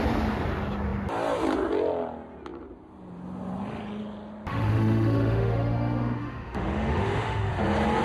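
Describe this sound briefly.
Several performance cars accelerate hard past one after another, the first a Jeep Grand Cherokee Trackhawk with its supercharged V8. Each engine revs up and rises in pitch.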